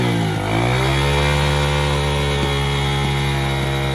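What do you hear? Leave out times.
Kawasaki Caliber's small single-cylinder four-stroke engine being revved over and over, its pitch rising and falling.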